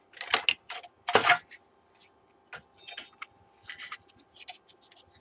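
Handling clatter as a monitor's power supply circuit board is lifted out of its sheet-metal chassis: a string of separate clicks and knocks of board, cable and metal, the loudest about a second in.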